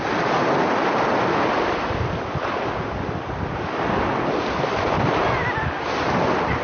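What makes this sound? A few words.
waves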